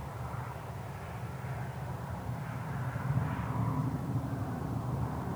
Before our tour of the Twentynine Palms Marine Combat Center, the largest military base on earth, the wind howled.